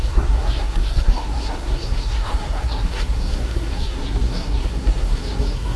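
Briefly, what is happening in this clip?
Animal calls: scattered short, high-pitched chirps throughout.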